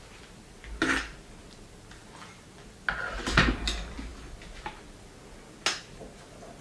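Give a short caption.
A few faint, separate clicks and knocks from tools and hardware being handled.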